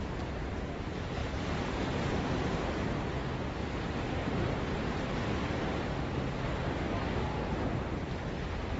At the beach, Sound of the waves, Birds singing
Zoom H2n MS +XY
4 November 2014, 10:06